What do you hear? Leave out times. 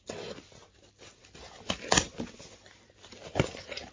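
A cardboard parcel being cut with a utility knife and torn open by hand close to the microphone: irregular tearing, scraping and crinkling of cardboard and packing, with small knocks.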